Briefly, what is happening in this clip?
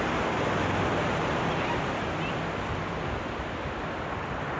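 Ocean surf breaking on a beach.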